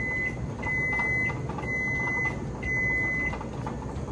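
Kitchen timer beeping four times, about once a second, each beep a steady high tone held for well over half a second. It signals the end of the jelly's one-minute full rolling boil.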